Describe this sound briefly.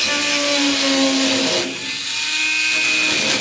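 A Dremel rotary tool with a tungsten carbide bit grinding through the sheet-steel lid of a 20 mm ammo can to cut a stovepipe hole.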